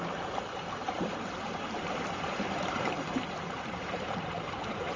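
Shallow creek water flowing over a pebbly bed, a steady rushing trickle.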